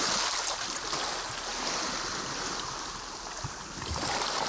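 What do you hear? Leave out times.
Water sloshing and splashing around kayaks in several surges.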